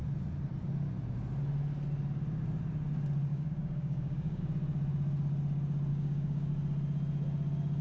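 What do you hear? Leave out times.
Class 156 Super Sprinter diesel multiple unit heard from inside the carriage: its underfloor Cummins diesel engine drones steadily under power over the run of the wheels on the rails.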